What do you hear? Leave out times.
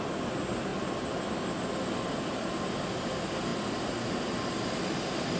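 Steady rushing noise beside an N700S Shinkansen standing at the platform, with two brief pairs of faint beeps.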